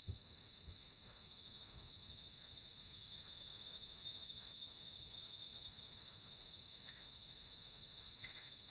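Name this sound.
insects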